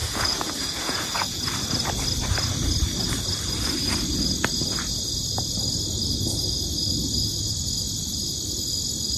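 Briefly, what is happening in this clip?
Crickets trilling steadily, a high chorus with a fast even pulse.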